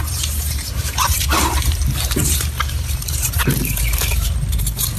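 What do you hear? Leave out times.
Close handling noise of a mud crab being bound with a thin tie strip: crinkling and tearing of the strip and scattered clicks and crackles, over a steady low rumble.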